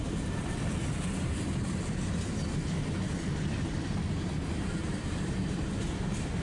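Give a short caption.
Norfolk Southern mixed freight train's cars rolling past: a steady, unbroken noise of freight-car wheels on the rails.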